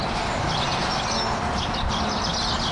S Gilbert St, Iowa City, IA, USA - Terry Trueblood trail
This recording was taken at a spot on the trail at the Terry Trueblood Recreation Area in Iowa City. This particular spot on the trail is right next to the road therefor in addition to the sounds of birds there is a decent amount of traffic sounds as well. This was recorded with a Tascam DR-100MKIII.